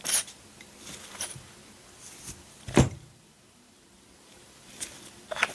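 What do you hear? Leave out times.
Small handling noises.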